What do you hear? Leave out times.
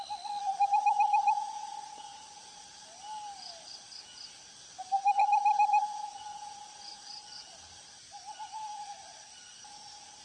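Owl calling: a long trilled call held at two pitches.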